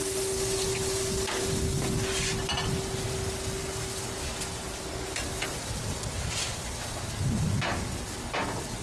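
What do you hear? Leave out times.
Food sizzling on a flat-top griddle: a steady frying hiss with a few sharp clicks and knocks scattered through.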